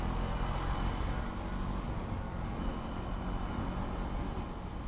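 Third-generation KTM 390 Duke's single-cylinder engine pulling as the motorcycle accelerates through about 50 km/h, under a steady rush of wind and road noise.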